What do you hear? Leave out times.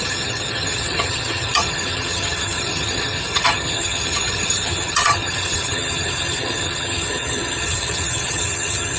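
LPG gas torch flame hissing steadily while it heats an aluminium part and melts a homemade cast aluminium filler rod into it, with a few sharp clicks along the way.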